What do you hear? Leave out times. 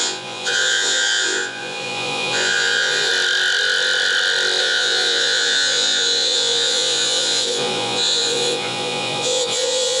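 Wood lathe spinning a hollow closed-end pen blank while a hand-held turning tool cuts it. The cut sets up a loud ringing as the hollow wooden body resonates. The ringing breaks off and comes back several times as the tool leaves and re-enters the wood.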